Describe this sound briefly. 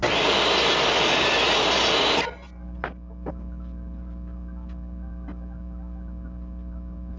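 Table saw cutting miters in wooden picture-frame molding on a miter sled.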